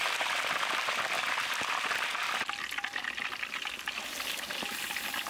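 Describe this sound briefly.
A whole chicken going into hot oil in a wok.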